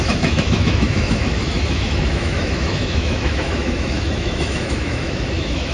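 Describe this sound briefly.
Double-stack intermodal freight train's well cars rolling past close by: a steady low rumble with dense rapid clicking of steel wheels on the rails.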